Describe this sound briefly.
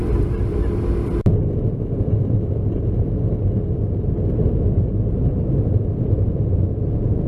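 Cabin noise of a Ryanair Boeing 737-800 taxiing.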